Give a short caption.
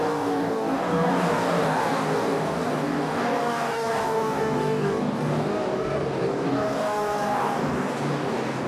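Several late model stock cars racing on a short oval, their V8 engines overlapping and rising and falling in pitch as they accelerate and lift through the turns.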